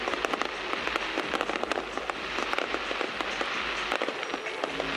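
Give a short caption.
Aerial fireworks display, many shells bursting and crackling at once in a dense, continuous barrage of pops and crackles.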